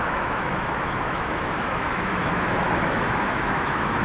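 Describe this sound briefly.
Steady rumble of storm wind mixed with a twin-turboprop airliner's engines as it lands and rolls out, rising and falling several times.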